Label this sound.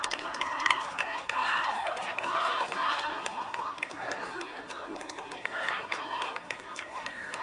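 shouting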